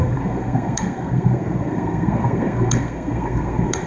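Three faint, sharp clicks over near-silent room tone: a finger tapping on a phone touchscreen, about a second in, near three seconds and just before the end.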